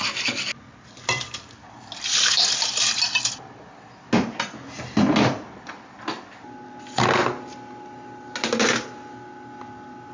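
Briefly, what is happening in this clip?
Kitchen prep sounds: a spoon stirring and scraping rapidly against the inside of a glass measuring jug, with quick clinks.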